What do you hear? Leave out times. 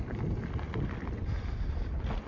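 Wind buffeting the microphone in a steady low rumble while an old Scott mountain bike rolls over a bumpy gravel-and-dirt path. The tyres crunch, and scattered light knocks and rattles come from the bike over the bumps.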